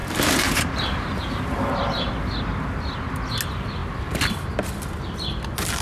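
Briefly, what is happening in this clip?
Hands handling a large cardboard wheel box and cutting its packing tape.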